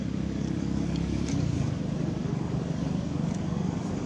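A motor engine running steadily as a low drone, its low tone fading after about a second and a half.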